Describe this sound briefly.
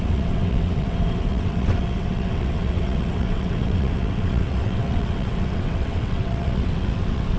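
A PKP Intercity electric locomotive hauling a passenger train slowly past, with the rumble of the carriage wheels rolling on the rails under a steady electrical hum with two held tones.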